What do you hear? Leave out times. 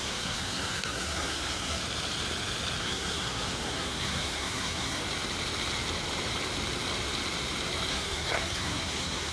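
Steady outdoor rushing noise, water from the lake's jet fountain over a low rumble.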